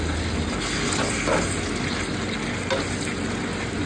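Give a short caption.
Marinated beef pieces sizzling in a nonstick frying pan as a spatula stirs them.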